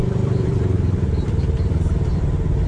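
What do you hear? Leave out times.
Engine of a side-by-side off-road vehicle running at low speed, heard close from on board.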